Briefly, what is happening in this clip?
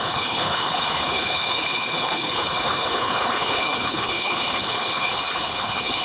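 Antonov An-124 Ruslan's four D-18T turbofan engines running at taxi power: a steady, loud rush of jet noise with several high, unwavering whining tones on top.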